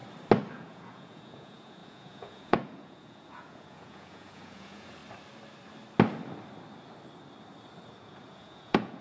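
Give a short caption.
Aerial firework shells bursting: five sharp bangs at uneven intervals, each trailing off in a short echo.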